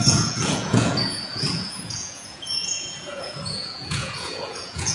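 Basketball game play: a ball bouncing on the court floor with thuds and short high-pitched squeaks of players' sneakers on the floor.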